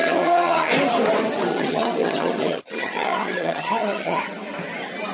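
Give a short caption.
Indistinct voices of players and spectators calling out and chattering at a football match, with no clear words.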